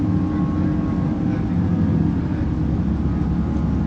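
Class 165 diesel multiple unit heard from on board at speed: its underfloor Perkins diesel engine running hard with a steady drone, over the rumble of wheels on rail.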